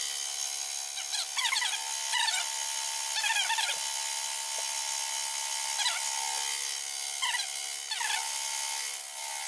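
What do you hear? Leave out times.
Grizzly mini mill running with a flycutter held in a 3D-printed PLA MT3 collet, facing aluminum.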